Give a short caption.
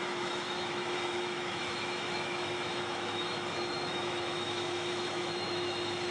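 Airbus A300-600's twin turbofan engines running at taxi power: a steady jet roar with a high whine.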